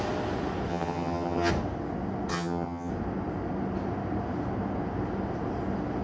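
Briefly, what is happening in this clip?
Toei 5500-series subway train pulling away from a station.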